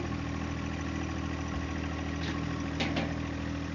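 Tractor engine idling steadily, an even low hum, with two brief faint high-pitched sounds a little past halfway.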